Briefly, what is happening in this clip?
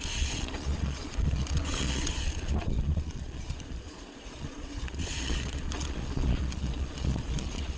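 Trek Fuel EX full-suspension mountain bike riding a dirt singletrack: tyres rolling on dirt with constant wind rumble on the microphone, and the drivetrain and frame rattling and clicking over bumps. Stretches of higher ticking and hiss come and go.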